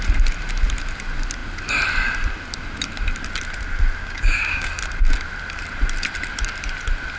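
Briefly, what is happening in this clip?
Footsteps walking through fresh snow over a rocky shoreline: irregular low thumps of footfalls with small crunching clicks.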